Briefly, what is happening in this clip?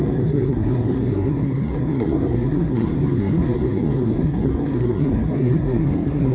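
Jet airliner cabin noise heard from a window seat: a steady low roar of the engines and rushing air, unchanging throughout.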